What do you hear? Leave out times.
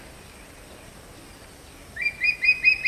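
Recorded call of a changeable (crested) hawk eagle.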